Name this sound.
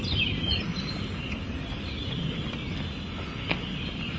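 footsteps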